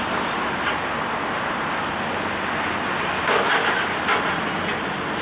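Kobelco SK200 excavator's diesel engine running steadily under hydraulic load. A little past halfway come three sharp clanks in quick succession, the bucket knocking against the steel pile that it is pressing into the ground.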